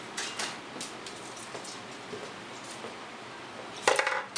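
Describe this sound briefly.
Arrow shafts clinking and clattering against a bent-wire quiver rack and wooden frame as they are set in.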